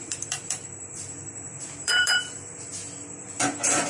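Metal spoon beating an egg in a ceramic bowl, tapping rapidly against the sides about five times a second and stopping about a second in. Then a single ringing clink on crockery, and a louder clatter of dishes near the end.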